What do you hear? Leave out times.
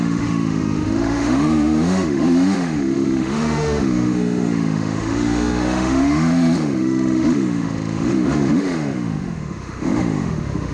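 Red Honda dirt bike's single-cylinder four-stroke engine, heard at riding speed, revving up and dropping back again and again as the rider accelerates and shifts gears.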